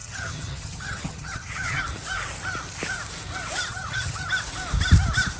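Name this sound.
animal calls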